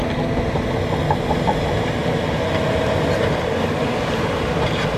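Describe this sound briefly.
John Deere 850K crawler dozer's diesel engine working as it pushes sand, with the clatter of its steel tracks.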